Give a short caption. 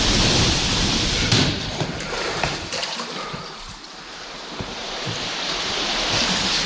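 Seawater sloshing and lapping in a sea cave around an inflatable dinghy.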